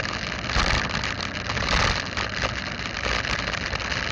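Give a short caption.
Vehicle engine running steadily with a low hum under road and wind noise, picked up by a dashcam microphone while driving.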